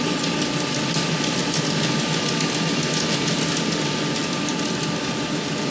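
N scale model freight cars rolling along the track: rapid, irregular light clicking of small wheels over rail joints over a steady low hum.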